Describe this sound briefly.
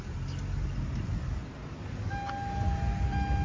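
Car engine and road rumble heard from inside the cabin of a slowly moving car.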